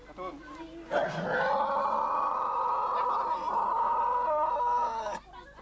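A pig squealing as it is held down under poles and stuck for slaughter: one long, loud, strained squeal starting about half a second in and cutting off abruptly near the end.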